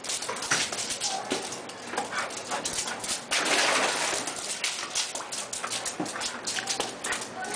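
Pit bulls playing, with whimpers and short yips breaking out now and then.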